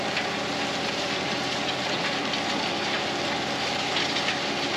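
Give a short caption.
Tractor engine running steadily under load while dragging an 84-inch land plane across a gravel driveway, with gravel crunching and the steel plane and hitch rattling.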